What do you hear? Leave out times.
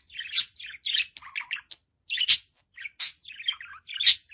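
Green-and-yellow male budgerigar warbling: a continuous, fast chatter of chirps, squeaks and sharp clicks in short phrases with brief pauses.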